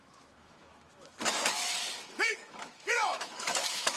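Short shouted calls from men's voices, starting about one and a half seconds in after a quieter opening, the first with a burst of noise.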